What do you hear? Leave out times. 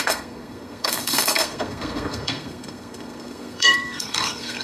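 Kitchen utensils and containers clicking and clattering on a countertop while baking ingredients are measured out.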